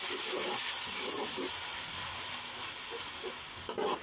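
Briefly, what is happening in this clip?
Onion-tomato masala sizzling in a hot metal pan just after water is poured in, while a steel ladle stirs and scrapes through it.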